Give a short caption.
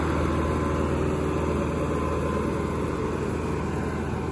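Massey Ferguson 385 tractor's diesel engine running steadily under load while driving a super seeder in the field.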